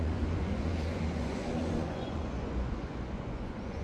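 Steady low rumble of vehicle and road traffic noise, easing slightly about two seconds in.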